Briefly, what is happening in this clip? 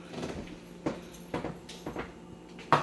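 Kitchen handling noises: scattered clicks and knocks of items being moved and set down on a countertop.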